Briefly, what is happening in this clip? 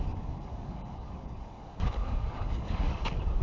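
Wind buffeting the microphone as a low rumble.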